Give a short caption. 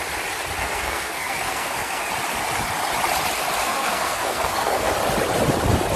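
Shallow rocky mountain stream running over stones: a steady rush of water.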